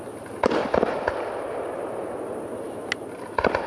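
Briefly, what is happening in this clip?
Aerial fireworks display.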